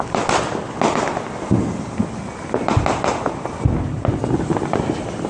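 Consumer fireworks going off across the neighbourhood: an irregular string of sharp bangs and pops, many overlapping, with a deeper, heavier boom about four seconds in.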